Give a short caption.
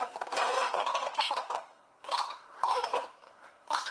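Dishes and cutlery clinking and clattering as they are hand-washed in a kitchen sink.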